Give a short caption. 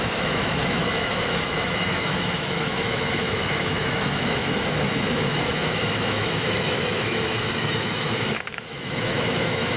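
Amtrak passenger train cars rolling past on the rails, a loud, steady rush of wheel and track noise with faint high tones.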